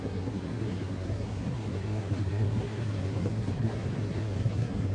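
Freight train cars rolling past on the rails: a steady, loud, low rumble of steel wheels on track.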